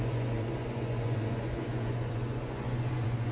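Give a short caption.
Diamond DA42 Twin Star's two diesel engines and propellers droning steadily in cruise, heard inside the cabin.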